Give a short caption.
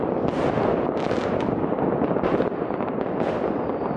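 Many New Year's Eve fireworks going off at once across a city: a continuous crackling rumble of rockets, firecrackers and batteries, with frequent sharper bangs standing out.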